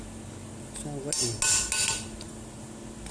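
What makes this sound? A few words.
metal knocking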